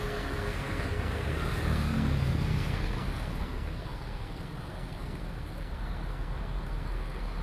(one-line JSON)
{"title": "Ziyou Rd., North Dist., Taichung City - Walking on the road", "date": "2016-09-06 17:14:00", "description": "Walking on the road, Traffic Sound", "latitude": "24.14", "longitude": "120.68", "altitude": "93", "timezone": "Asia/Taipei"}